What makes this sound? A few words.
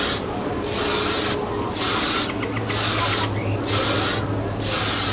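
spray can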